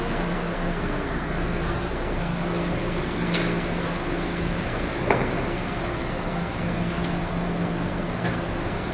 Yilan Station, Yilan City - Walking in the station
From the station platform, Through the underpass, Went to the square outside the station
Sony PCM D50+ Soundman OKM II
Yilan County, Taiwan, 5 July 2014, 08:30